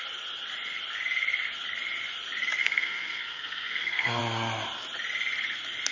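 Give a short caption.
Steady high-pitched chorus of night insects.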